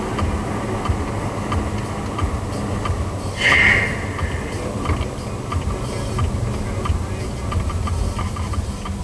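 Car driving slowly on a snow-covered road, heard from inside the cabin: a steady low rumble, with one brief, loud, higher-pitched noise about three and a half seconds in.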